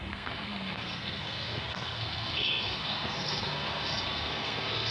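Outdoor ambience: a steady background hiss and low hum, with faint short bird chirps through the middle and a few light clicks.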